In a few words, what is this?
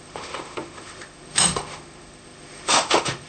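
lathe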